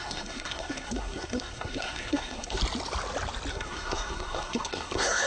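Light splashing and gurgling of water as a musky lure is swept through the water in a figure-eight beside the boat, with many small splashes. About five seconds in comes a short wavering vocal sound, a man's groan.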